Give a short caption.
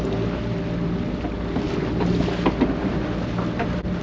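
Small fishing boat's engine running steadily, with wind buffeting the microphone and a few short knocks and clatters.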